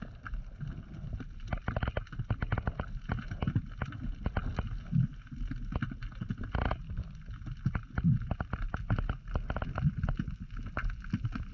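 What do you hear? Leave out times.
Underwater sound picked up by a camera held underwater: a muffled, uneven rumble of moving water with frequent sharp clicks and knocks.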